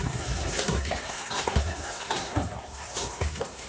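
Swimming-pool water splashing irregularly as a toddler's hands slap and paddle at the surface.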